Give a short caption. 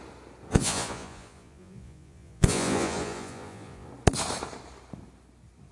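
Aerial fireworks firing and bursting overhead in a steady run. Each shot is a sharp bang with a fading, echoing tail.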